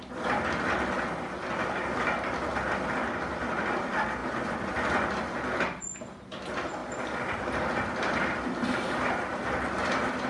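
Hand-cranked rope-making machine in operation: a steady rattling clatter as its geared wheel turns and twists the strands together into rope. The clatter dips briefly about six seconds in.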